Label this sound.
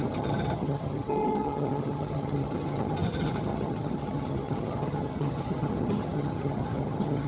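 train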